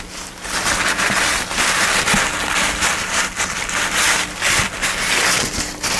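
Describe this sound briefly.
Cloth rubbing across the inside of a gauge cluster's clear cover, wiping off dust.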